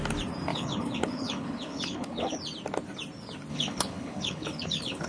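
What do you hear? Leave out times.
Small clicks and taps of a screwdriver and screws against the plastic sprayer housing as the water pump's mounting screws are taken out. Behind them, birds chirp constantly.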